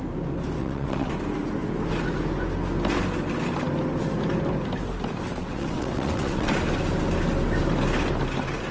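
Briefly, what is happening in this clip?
Inside a moving city route bus: the engine running and tyre and road noise, with a few brief knocks and rattles from the cabin.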